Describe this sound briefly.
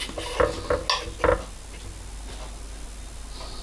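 Scattered clicks and knocks of handling metal parts.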